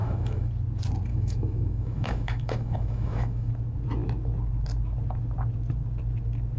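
Small clear plastic zip-lock bag crinkling and crackling as fingers pull it open, a scatter of sharp clicks over a steady low hum.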